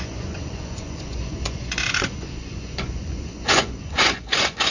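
Metal clicks and scraping as the steering yoke on a Kodiak jet pump is worked loose from its shaft by hand, with four short, loud scrapes in quick succession near the end.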